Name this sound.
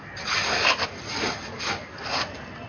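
trowel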